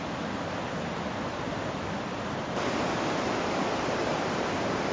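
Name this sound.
waterfall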